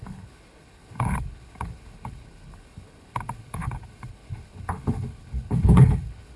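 Water splashing and irregular knocks against a kayak as a largemouth bass is landed by hand beside the boat, the biggest splash as the fish is lifted from the water about six seconds in.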